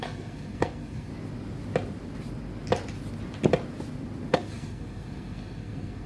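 Wooden chess pieces being set down on a wooden board and a chess clock being pressed in quick alternation during blitz play: seven sharp knocks, about one a second, including a close double knock about three and a half seconds in.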